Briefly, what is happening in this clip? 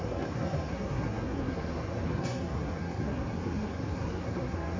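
Amtrak passenger train standing still with its locomotive and on-board equipment running: a steady hum overlaid with a constant high whine.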